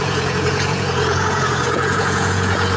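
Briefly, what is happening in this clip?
Mahindra jeep's engine running steadily as it drives through a shallow rocky river, growing louder as it approaches.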